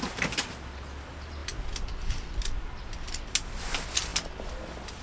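Handling noise from pitching a dome tent: nylon fabric rustling and poles clicking and scraping, a string of short sharp sounds, with a low rumble through the middle that is loudest around two and a half seconds in.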